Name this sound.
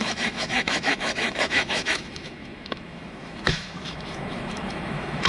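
saw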